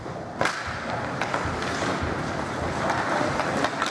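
Ice hockey faceoff and play starting: a sharp stick clack about half a second in, then skates scraping the ice and sticks clicking against the puck and each other, with scattered small knocks.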